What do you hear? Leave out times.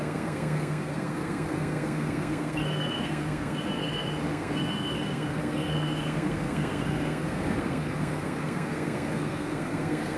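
Steady rumble of a vehicle with a constant low hum.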